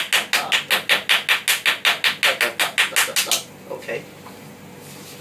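Steady hand clapping, about five claps a second, counting out the subdivided beats of the rhythm; it stops about three and a half seconds in.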